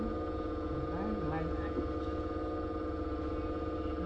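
A steady hum with several constant tones, under faint, indistinct voices.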